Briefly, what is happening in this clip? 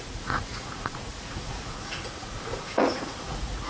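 Handling noise of a person moving at a computer desk: a few scattered light clicks and knocks as he turns in his chair and reaches for the mouse.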